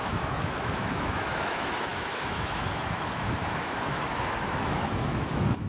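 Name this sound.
wind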